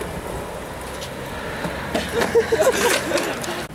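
A heavy truck driving past on the street. About two seconds in, short pitched calls and a few knocks come in over it.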